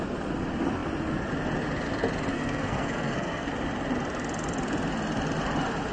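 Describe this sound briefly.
Steady background hum of a station concourse and bus terminal: machinery and idling engines under a general noise wash, with a few faint knocks.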